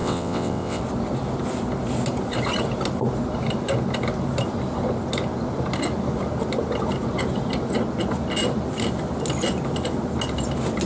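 Scattered light metallic clicks and scrapes as the brake cable adjuster on a Club Car Precedent golf cart is turned by hand to tighten a cable that has worked loose. A low steady hum lies underneath.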